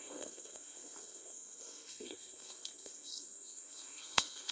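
Insects buzzing steadily in the riverside vegetation, with a few faint bird chirps and one sharp click near the end.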